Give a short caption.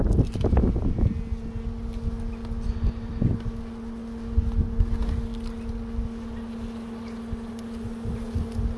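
Steady hum of a strong honeybee colony in an opened hive, with scattered clicks and knocks of frames being handled.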